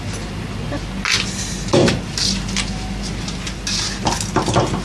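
Hard plastic Play-Doh toy tools being handled and knocked on a tabletop: a sharp knock, then a louder thump about two seconds in, then a run of small clicks near the end.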